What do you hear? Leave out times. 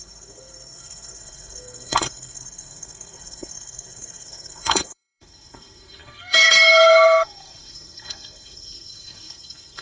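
Steady high-pitched insect buzz broken by two sharp clicks.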